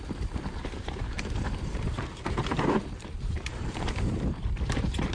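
Vitus Sommet 29 enduro mountain bike ridden fast down a rooty dirt trail: tyres rumbling over loam and roots with a steady run of irregular knocks and rattles from the bike, heard close up from a camera mounted on the rider.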